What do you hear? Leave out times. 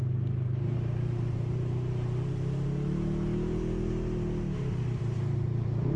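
Off-road vehicle engine heard close up from the vehicle itself while driving through mud, its pitch rising and falling several times as the throttle is opened and eased off.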